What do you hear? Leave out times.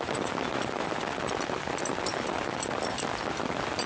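Steady rain falling on wet pavement and a wooden footbridge: an even hiss with scattered drop ticks.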